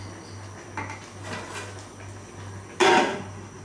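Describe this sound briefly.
Aluminium cookware knocking as a ladle and a wide lid are handled on a gas stove.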